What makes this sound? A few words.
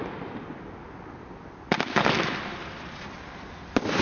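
firework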